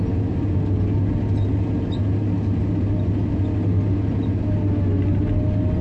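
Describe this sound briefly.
Caterpillar 318D excavator's diesel engine running steadily under load, heard from inside the cab, with wavering whining tones from the hydraulics as the boom and arm move.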